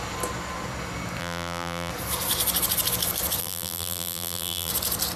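A steady low hum, joined about one and a half seconds in by a fast, dry scratching that runs on until just before speech resumes.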